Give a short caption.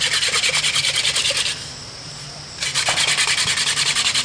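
Hand drill friction fire: a wooden spindle spun rapidly back and forth between the palms, drilling into a wooden hearth board with a fast, rhythmic rubbing.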